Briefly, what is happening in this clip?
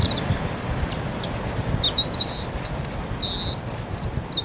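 European robin subsong.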